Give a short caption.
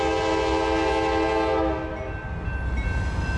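Norfolk Southern freight locomotive's air horn sounding the grade-crossing signal as the train approaches: two long blasts, a short one.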